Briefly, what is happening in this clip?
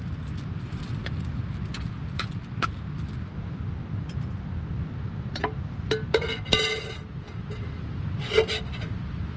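Cookware being handled.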